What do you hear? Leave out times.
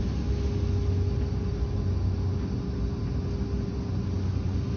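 Sennebogen material handler's diesel engine and hydraulics running, heard from inside the cab: a steady low rumble with a whining tone.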